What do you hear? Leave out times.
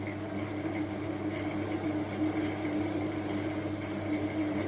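Cheap Chinese metal lathe running under load with a steady hum from its motor and gearing, while a parting-off blade cuts deep into a large home-cast aluminium block.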